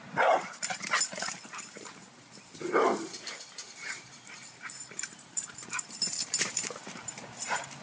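Brindle pit bull barking: a sharp, loud bark about half a second in and a longer, deep bark a few seconds later, followed by fainter scattered clicks.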